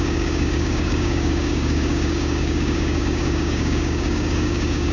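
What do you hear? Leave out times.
Aprilia RSV Mille's Rotax V-twin engine idling steadily.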